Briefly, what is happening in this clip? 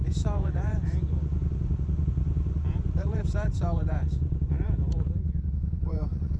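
Side-by-side UTV engine running at low speed with a steady low drone while crawling over rocky ledges.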